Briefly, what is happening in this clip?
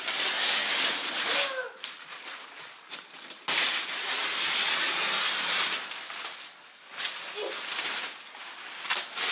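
Gift-wrapping paper being torn and ripped off a large box, in three main bursts of tearing and rustling with quieter pauses between.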